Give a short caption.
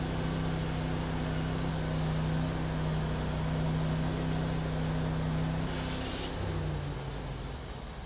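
Portable band sawmill driven by a Honda V-twin petrol engine, running steadily while its blade saws through an oak log as the head is pushed along the track by hand.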